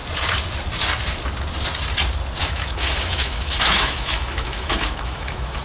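Footsteps crunching on dry leaves and dirt, two or three steps a second, with louder crunches about four seconds in and near the end, over a steady low rumble.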